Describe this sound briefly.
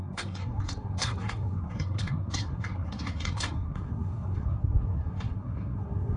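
Light metallic clicks, taps and scrapes, irregular and scattered, as screws on the lower part of a steel satellite-dish tripod are tightened.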